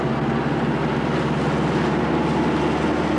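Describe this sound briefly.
Steady engine hum and road noise of a moving vehicle, heard from inside it while it drives along.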